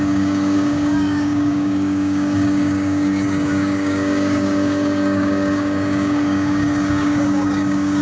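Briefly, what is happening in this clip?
Speedboat's outboard motor running at a steady speed under way, a constant drone over a rush of wind and water.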